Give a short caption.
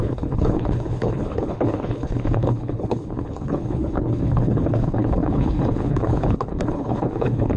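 Mountain bike descending a dirt trail: a steady rumble of tyres and wind on the microphone.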